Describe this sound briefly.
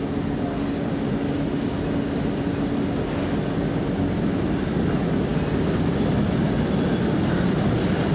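TEM18DM diesel shunting locomotive passing slowly at close range, its diesel engine running with a steady drone.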